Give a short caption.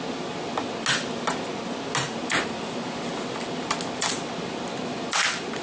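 Claw hammer tapping a pin held against the front-sight pin of a Daisy 1903 Springfield replica drill rifle, driving the pin out: about a dozen light, sharp, uneven taps.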